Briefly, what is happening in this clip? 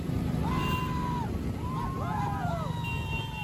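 A pack of motorcycles riding in a group, engines and wind giving a loud, steady low rumble.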